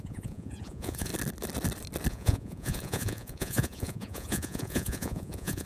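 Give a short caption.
Snow shovel scraping and scooping snow: a dense, uneven run of scrapes and knocks, picked up close by a body-worn microphone with jacket fabric rubbing against it.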